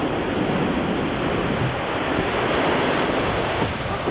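Ocean surf breaking, with foaming whitewater rushing and churning around the camera, and wind buffeting the microphone with a low rumble.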